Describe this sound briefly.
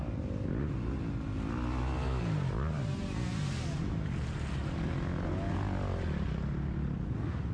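Dirt bike engines revving and shifting as several riders come down the trail and pass, the engine pitch rising and falling over and over.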